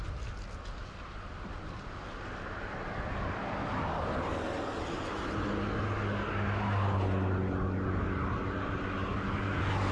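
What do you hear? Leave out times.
Wind rushing over the microphone on a moving bike, with the steady hum of a passing engine.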